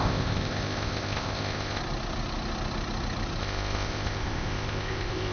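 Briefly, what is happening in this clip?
Heavy off-road truck's diesel engine running steadily while it tows an SUV out of mud on a strap.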